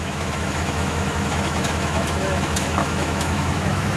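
Vehicle engine running steadily, a low even drone, with a few sharp clicks in the second half.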